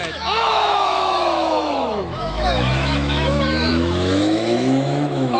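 Crowd shouting, then a sports car's engine revving up, rising steadily in pitch for about two seconds from midway as the car pulls away off the curb.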